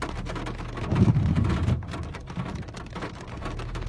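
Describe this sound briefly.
Rain pattering on a car's windscreen and body, heard from inside the cabin, over the low steady run of the engine.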